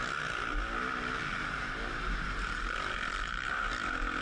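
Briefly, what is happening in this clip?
Motocross bike engine heard from a camera mounted on the bike, revving up and falling back again and again as the rider accelerates and shifts around the track. Wind rushes over the microphone.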